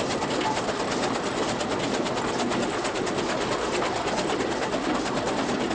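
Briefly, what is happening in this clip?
Small narrow-gauge steam locomotive running along the track, heard from its cab: a steady running noise with the wheels clicking and clattering on the rails.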